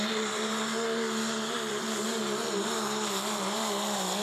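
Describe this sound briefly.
Diesel pulling truck (Chevrolet Silverado body, 3.0 Limited Pro Diesel class) under full throttle, dragging a weight-transfer sled.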